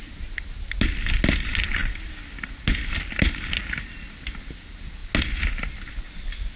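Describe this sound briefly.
Fireworks display.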